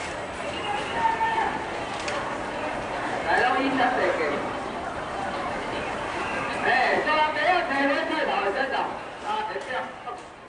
Merchants selling vegetables sound, Sony ECM-MS907, Sony Hi-MD MZ-RH1